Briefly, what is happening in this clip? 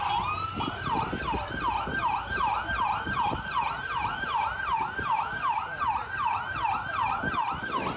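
An emergency-vehicle siren wails.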